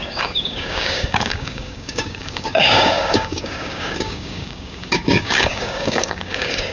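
Hollow concrete blocks being handled and set down on other blocks: scattered light knocks, a loud knock and scrape about two and a half seconds in, and a pair of sharper knocks about two seconds later.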